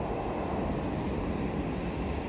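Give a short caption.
Passenger train approaching out of a tunnel and running past the platform, a steady rushing rumble of wheels on rails.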